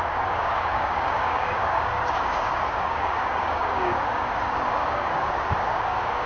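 Steady, even outdoor background hiss with a few faint, short, high bird chirps scattered through it.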